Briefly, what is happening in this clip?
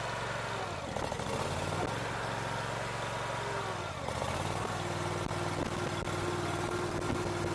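Small gasoline engine of a 115 Platypus mobile home mover running steadily.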